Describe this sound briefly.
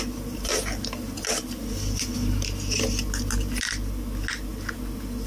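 Irregular light clicks and taps of hard plastic toy kitchen pieces (play food, a small pot and pan, lids) being handled and set against each other, over a steady low hum.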